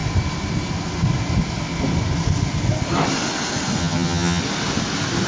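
Swedish steam locomotive B 1281, an SJ class B 4-6-0, with its cylinder drain cocks open. A loud hiss of escaping steam starts about two and a half seconds in, over a low uneven rumble from the engine.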